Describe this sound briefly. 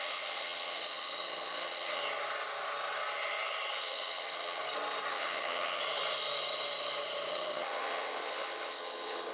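Bench belt sander grinding a steel bar, the abrasive belt rasping against the metal over the motor's steady hum. The grinding shifts in pitch and character several times as the steel is pressed on and moved.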